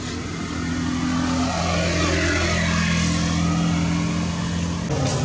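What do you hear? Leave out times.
Motor vehicle engine passing by.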